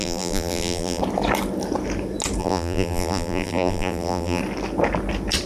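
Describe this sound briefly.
A person chewing mouthfuls of rice and curry eaten by hand, with wet mouth sounds and many short sharp clicks of lip smacks and bites. Fingers work the rice on a steel plate between mouthfuls.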